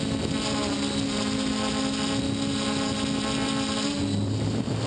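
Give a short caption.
Hexacopter drone's six electric motors and propellers droning steadily in flight.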